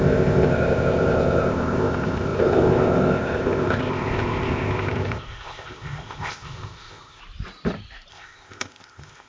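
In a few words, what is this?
boat engine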